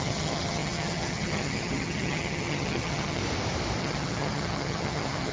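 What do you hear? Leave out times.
Mountain stream and waterfalls rushing over rocks: a loud, steady rush of water.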